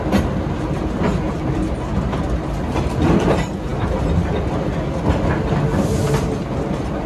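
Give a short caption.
Train rolling along the track, heard from an open-air car: a steady rumble of wheels on rail.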